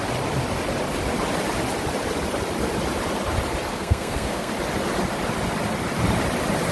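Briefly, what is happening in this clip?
Sea surf washing against rocks, with gusts of wind buffeting the microphone.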